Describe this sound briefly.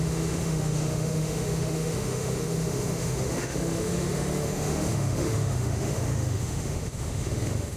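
Motorcycle engine running steadily at low town speed, heard from the rider's own bike while riding.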